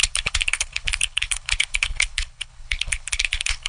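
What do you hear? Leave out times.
Continuous fast typing on a GMMK Pro mechanical keyboard with the FlexKit mod, Glorious Raptor switches and Glorious Polychroma polycarbonate keycaps: a dense, unbroken stream of key clacks.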